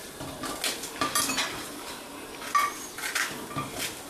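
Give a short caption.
A small kitchen knife slicing button mushrooms held in the hand, the slices dropping into a glass dish: faint, irregular light clicks and taps.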